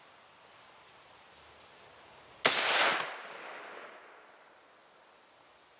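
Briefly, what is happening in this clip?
AR-15 rifle with a 5.56 upper fired as single shots.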